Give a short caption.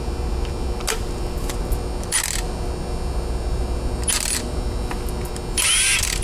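Metal hand tools clinking and jangling.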